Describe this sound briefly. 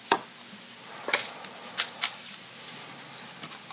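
Cardboard trading cards handled in the fingers.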